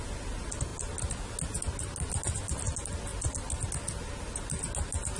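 Computer keyboard typing: a quick run of key clicks starting about half a second in, thinning out briefly a little after the middle before a few more keystrokes near the end.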